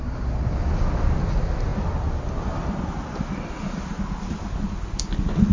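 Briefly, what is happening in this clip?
Low rumble and irregular soft knocks of a handheld camera being carried through a travel trailer.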